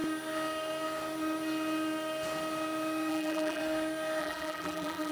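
Automatic tool-change CNC router spindle running as it engraves wood: a steady whine made of several held tones.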